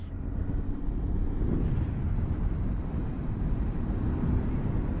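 Triumph Tiger 800 motorcycle on the move: steady wind noise on the microphone over the running engine.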